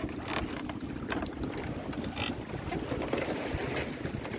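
Strong sea wind buffeting the microphone as a steady low rumble, with scattered light knocks and clicks.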